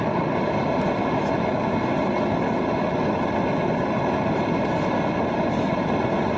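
Portable gas camp stove burning under a pot, a steady, even roar.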